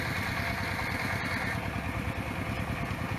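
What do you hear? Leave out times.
Small stationary engine driving a water-well drilling rig, running steadily.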